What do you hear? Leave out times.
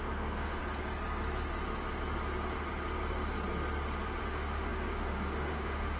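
Cummins DMF14HZ diesel engine of a KiHa 40 railcar idling: a steady deep hum with a few constant higher tones above it.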